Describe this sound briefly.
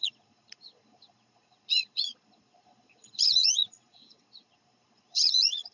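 American goldfinch singing: bursts of rapid, high twittering phrases separated by short pauses, a few holding a brief steady note.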